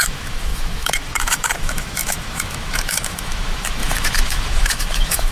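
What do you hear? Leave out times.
A knife blade scraping and clicking against scallop shells as scallops are shucked by hand: scattered short scrapes and clinks of steel on shell, with a few sharper clicks.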